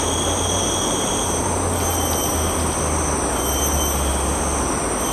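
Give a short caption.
Forest insects calling.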